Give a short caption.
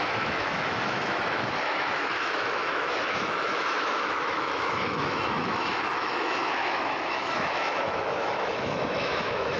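Airbus A340-600's four Rolls-Royce Trent 500 turbofans at takeoff thrust during the takeoff roll and lift-off.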